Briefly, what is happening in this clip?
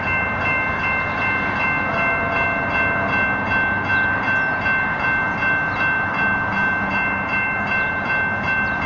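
Level crossing warning bell ringing over and over in an even pulse while the crossing is activated.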